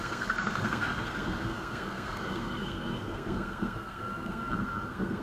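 Steady rush of riding wind over the microphone with the low, even drone of a motorcycle engine running at cruising speed.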